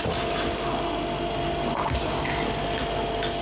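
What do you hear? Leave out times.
Sips of tea slurped from a mug.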